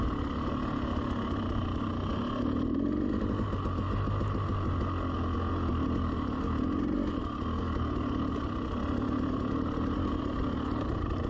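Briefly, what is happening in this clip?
300cc two-stroke enduro dirt bike engine running at low trail speed.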